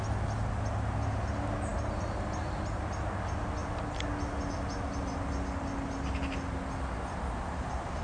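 Crickets chirping in short, evenly repeated high pulses over a steady hiss, with a low hum underneath.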